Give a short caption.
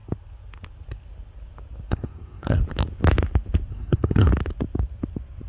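Thunder crackling and rumbling in irregular sharp cracks and short bursts.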